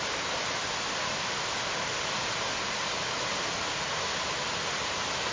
觀音瀑布, 埔里鎮 Nantou County - waterfall
waterfalls
Zoom H2n MS+ XY
13 December 2016, ~14:00